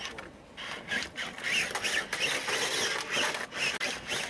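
Electric motor and gearbox of a Venom Creeper RC rock crawler whining, its pitch rising and falling with the throttle, with clicks and knocks of the tyres and chassis on rock as it climbs.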